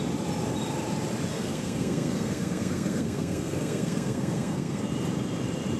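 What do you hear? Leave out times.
Steady rumble of wind on the microphone and road noise from riding a two-wheeler through city traffic, with the engines of the surrounding motorcycles mixed in.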